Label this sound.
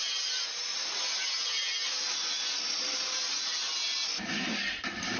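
metal filing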